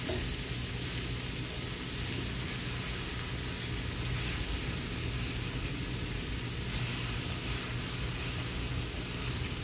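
Flour-coated beef cubes frying in hot olive oil in a cast-iron skillet: a steady sizzle as they are turned with tongs.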